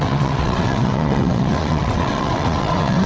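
Passenger train rolling past close by: a steady rumble of wheels on rails that cuts off suddenly at the end.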